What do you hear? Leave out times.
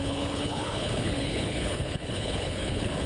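Kawasaki ZX-10R's inline-four engine at high revs down a straight, under heavy wind rush on the mic.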